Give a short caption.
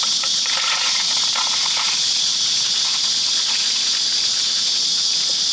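Steady high-pitched chorus of insects.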